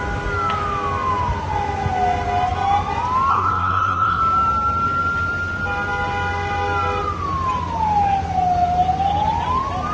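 Emergency vehicle siren in a slow wail: its pitch falls and rises again twice, about every six seconds. Under it runs a steady low rumble of road traffic, and a brief steady tone sounds twice.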